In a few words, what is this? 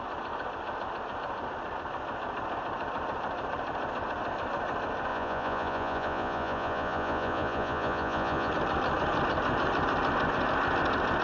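snowmobile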